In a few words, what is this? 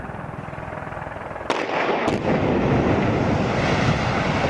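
building demolition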